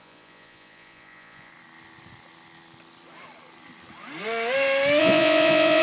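Electric motor and pusher propeller of a Funjet RC model jet spooling up to full throttle for a hand launch: a whine that starts about four seconds in, rises in pitch in a few steps, then holds steady and loud.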